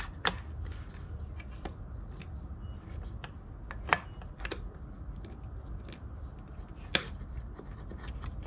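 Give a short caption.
Scattered light clicks and knocks with some rubbing, as plastic idler wheels and a metal axle are handled and fitted between snowmobile rail brackets.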